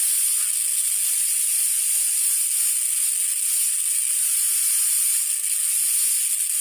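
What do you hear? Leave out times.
High-speed air-turbine dental handpiece with a cylindrical bur running at a steady high-pitched whine and hiss, grinding the occlusal surface of a plastic typodont premolar to join the depth-orientation grooves into planes during occlusal reduction.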